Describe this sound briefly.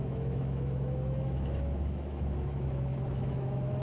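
Inside a 2004 New Flyer DE40LF hybrid bus under way.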